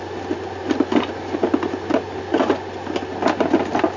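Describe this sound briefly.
Small plastic cup of chunky glitter being handled and stirred with a plastic pipette.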